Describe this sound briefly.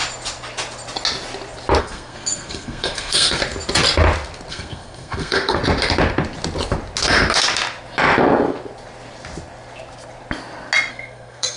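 Irregular clicks, scrapes and metallic clinks of a spout cap being pried and twisted open on a metal can with a small tool.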